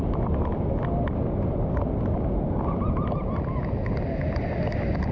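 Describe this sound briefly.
Loud, steady rush of muddy floodwater pouring over a low concrete spillway and churning in the pool below.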